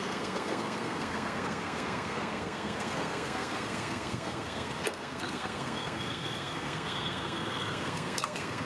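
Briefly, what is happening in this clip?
Steady roadside traffic noise.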